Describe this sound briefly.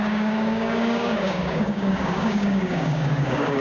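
Citroën C4 rally car's engine running hard through a corner, its pitch dropping and climbing again several times as the driver lifts off and gets back on the throttle.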